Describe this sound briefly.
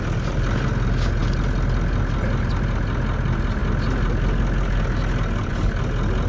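Vehicle engine idling steadily, a low even hum heard from inside the vehicle.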